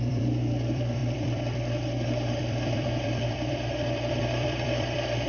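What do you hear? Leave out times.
A homemade bench drill press driven by a washing-machine motor runs with a steady hum while an 8 mm bit drills through 5 mm steel plate without stalling.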